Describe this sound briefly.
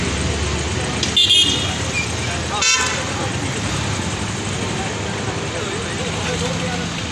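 Roadside traffic noise with background chatter, cut through by short vehicle horn toots.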